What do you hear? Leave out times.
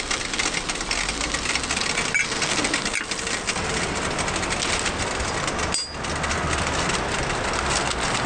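Egg-and-toast sandwiches sizzling on a steel flat-top griddle, a steady crackling hiss. Metal tongs clack a few times as the sandwiches are lifted off.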